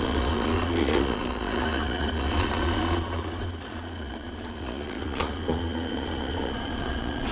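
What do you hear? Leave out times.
Drill press motor running steadily.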